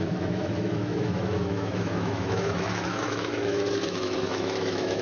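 Dodge Challenger drift car's engine held at high revs while drifting, its pitch wavering up and down a little, over a steady hiss of sliding tyres.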